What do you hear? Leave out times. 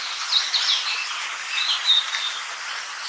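Blue-and-white flycatcher fledgling calling.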